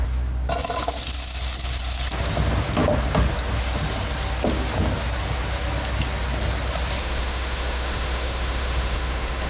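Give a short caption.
A chef's knife cuts lamb heart and kidneys on a plastic cutting board, giving sharp, irregular knocks.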